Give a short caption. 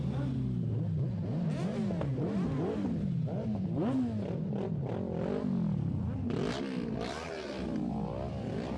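Several sport motorcycles revving as they roll slowly past one after another, the throttle blipped over and over so the engine note repeatedly rises and falls.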